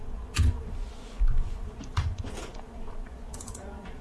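A few scattered computer keyboard keystrokes and mouse clicks, with a soft thump about one and a half seconds in.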